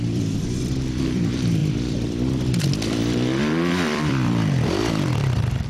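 Dirt bike engines revving up and down as riders climb on an enduro course. The engine rises and falls in pitch repeatedly, with one bike revving hard and loudest as it passes close about three and a half seconds in.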